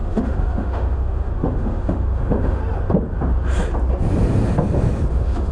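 Steady low vehicle rumble with scattered light knocks and rattles.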